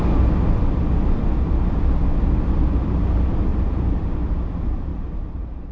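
A car driving along a road: a loud, steady low rumble of engine and road noise that fades out over the last couple of seconds.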